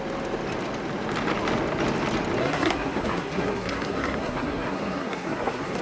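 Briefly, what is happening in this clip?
Vehicle driving on a dirt track.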